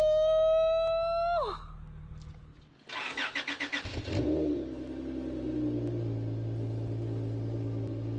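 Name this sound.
car engine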